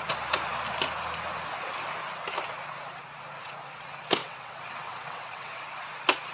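Sharp knocks and clicks of a small folding metal camp table being opened and set down, with a lamp placed on it, two louder knocks past the middle and near the end, over a steady background hiss.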